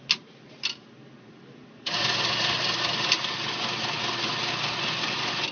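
Two sharp clicks, then a Cardtronics ATM's internal mechanism running with a steady mechanical whir for about four seconds, stopping abruptly.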